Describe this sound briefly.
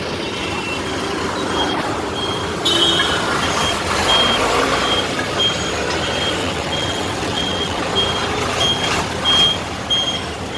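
Auto rickshaw ride heard from inside the open passenger compartment: the small engine running, with road and wind noise and passing traffic.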